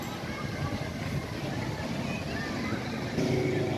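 A motor vehicle engine running with a steady low hum, growing louder near the end.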